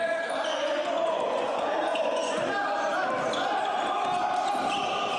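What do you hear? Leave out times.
Basketball dribbled and bouncing on a wooden sports-hall court during play, with indistinct voices of players and onlookers calling throughout, all echoing in the large hall.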